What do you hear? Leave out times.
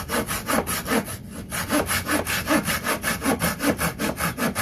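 Takagi Shark Saw folding hand saw cutting through a wooden block in quick, steady back-and-forth strokes.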